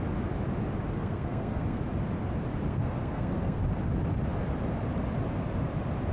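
Pacific Ocean surf: a steady wash of waves breaking and running in over the shore, with a low, uneven rumble of wind on the microphone.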